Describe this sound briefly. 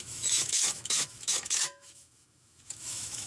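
Hand work on an engine's oil pan: bolts and hand tools scraping, rubbing and clicking against metal in irregular short bursts with pauses.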